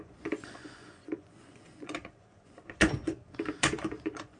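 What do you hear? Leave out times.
Irregular metal clicks and clacks from a Simson M500 four-speed engine's gearbox being shifted through the gears by hand with the engine stopped, dry and unoiled, so the gears go in a little notchily.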